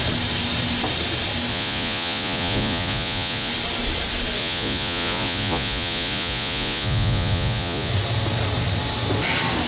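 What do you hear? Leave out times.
Pottery workshop ambience: a steady high hiss that jumps up and down in level a few times, with faint light clicks and knocks of clay pots being handled on the workbench.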